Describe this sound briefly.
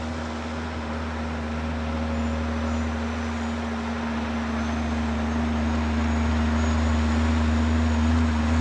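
Loaded Western Star tri-drive logging truck's diesel engine pulling hard on a gravel forestry road, growing louder as it comes close and passes.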